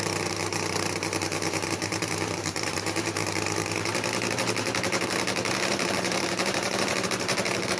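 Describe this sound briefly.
Supercharged nitromethane-burning big-block V8 of a nostalgia funny car, running loud.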